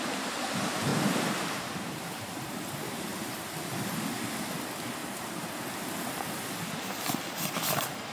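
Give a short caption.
Small waves washing against the shore, with wind gusting over the microphone.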